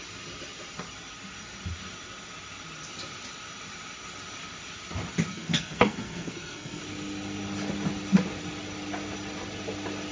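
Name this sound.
water tap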